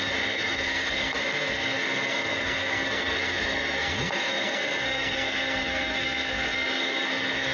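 Electric meat grinder motor running steadily with a constant high whine, pushing minced meat through a sausage-stuffing nozzle into a casing.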